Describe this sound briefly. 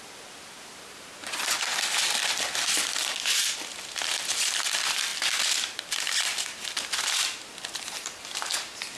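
Plastic candy-kit packaging crinkling and rustling in long bursts as the bag is handled, cut open with scissors and its plastic tray and inner wrappers pulled out.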